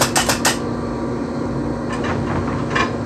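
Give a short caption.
Steady running noise and a constant low drone inside a train's driver's cab as it travels.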